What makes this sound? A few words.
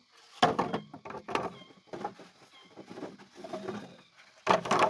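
work noise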